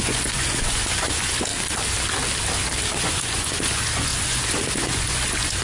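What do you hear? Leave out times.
Rain falling on garden plants.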